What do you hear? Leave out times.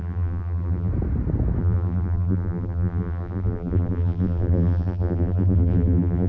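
Wind buffeting the microphone: a gusting low rumble that swells and eases.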